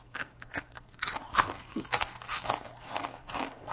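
A fortune cookie being broken open and chewed: a run of crisp, irregular crunches.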